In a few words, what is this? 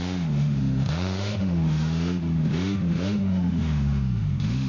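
vehicle engine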